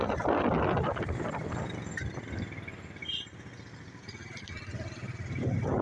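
Motorcycle engines running in slow, dense traffic, a steady low hum, with wind buffeting the microphone in louder rushes near the start and again near the end.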